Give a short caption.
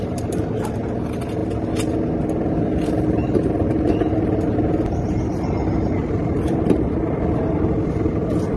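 Kitchen utensils and dishes clinking and clanking as someone works at a counter: scattered sharp knocks.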